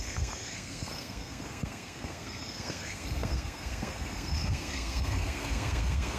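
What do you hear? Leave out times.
Outdoor ambience: a thin, high trill that drops in and out, over low rumbling wind and handling noise on the microphone, with a few small clicks and knocks from walking.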